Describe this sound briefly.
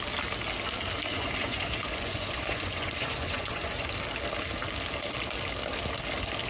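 Whitefish steaks deep-frying in oil in a pot.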